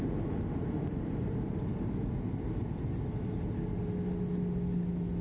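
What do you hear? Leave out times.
Boeing 737 cabin noise during the landing rollout: a loud, rushing rumble of engines and runway that eases slowly as the airliner slows.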